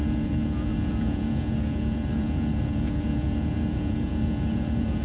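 Cabin noise of a Boeing 737-700 airliner: the steady drone of its CFM56-7B jet engines and rushing airflow, with a steady low hum over a broad rumble.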